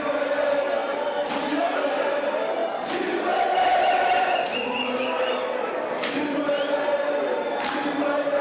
Free State Stadium Bloemfontein, Bloemfontein Celtic (Siwelele) fans sing
Bloemfontein Celtic (Siwelele) football supporters singing in Stadium